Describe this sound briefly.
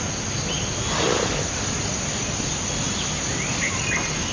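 Tropical forest ambience: a steady high-pitched insect drone with scattered short bird chirps.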